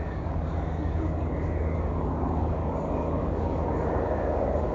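De Havilland DH.89 Dragon Rapide biplane flying past, its two Gipsy Six six-cylinder engines giving a steady low drone.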